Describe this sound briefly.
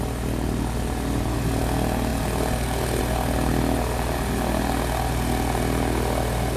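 A light propeller aircraft's piston engine running steadily at idle, a low, even engine hum.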